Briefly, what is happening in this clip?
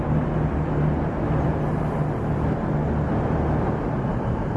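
V/Line VLocity diesel multiple unit approaching and passing through the station.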